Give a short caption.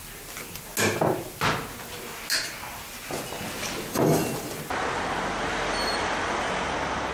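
A few sharp knocks and clunks of things being handled and set down on a wooden desk.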